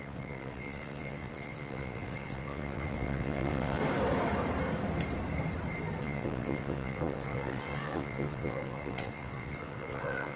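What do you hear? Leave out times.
Night insects calling.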